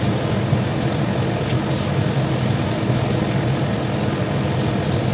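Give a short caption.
Steady low mechanical hum with a rushing noise, from kitchen equipment running while a covered pot of curry simmers.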